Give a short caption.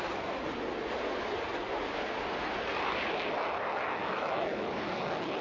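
Mitsubishi F-15J fighter's twin turbofan jet engines running loud during display manoeuvres, the pitch sweeping as the jet passes.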